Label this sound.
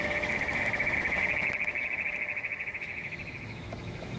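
animal chorus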